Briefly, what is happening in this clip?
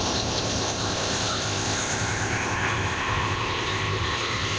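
Wheat thresher running at harvest: a steady low pulsing drone under a broad even hiss.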